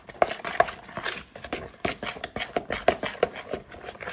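A spatula stirring and scraping a wet swordfish meatball mixture in a bowl. It makes a quick, irregular run of short strokes, several a second.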